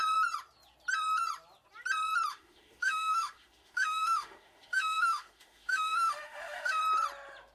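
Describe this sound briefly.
Great barbet calling.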